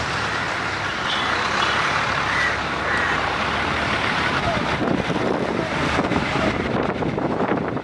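Bus station ambience: diesel bus engines running, with people talking in the background. The engine noise grows somewhat louder and rougher in the second half.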